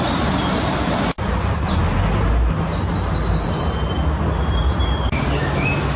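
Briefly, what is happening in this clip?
Small birds singing in woodland.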